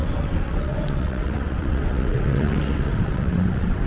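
Steady low rumble of city road traffic, with the faint drone of passing vehicle engines.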